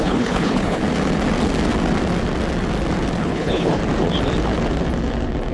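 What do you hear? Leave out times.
A Falcon 9's nine first-stage Merlin engines during ascent make a deep, steady noise with crackling, slowly fading as the rocket climbs away.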